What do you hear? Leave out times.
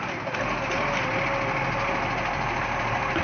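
Side-loader garbage truck working its hydraulic bin-lift arm: the engine runs and revs with a rising and falling whine as wheelie bins are lifted and tipped into the hopper, with a few knocks of the bins and arm.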